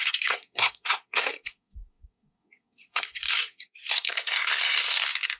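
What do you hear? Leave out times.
Small hard round candy balls pouring out of a plastic jar into a dish heaped with more candy balls, making a dense clattering rattle. The pours come as several long streams separated by short pauses, with a few single clicks in between.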